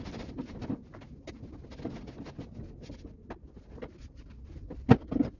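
Handling noise as a metal wire-mesh cart is cleaned. A towel rubs over the mesh, then plastic bottles are lifted and set down with several sharp knocks in the second half.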